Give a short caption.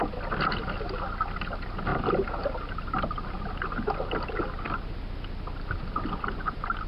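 Choppy lake water lapping and slapping against a plastic kayak hull, with scattered short knocks on the hull.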